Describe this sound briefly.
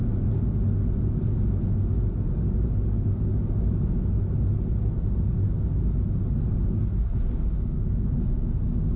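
Car driving at a steady pace: a continuous low rumble of road and engine noise.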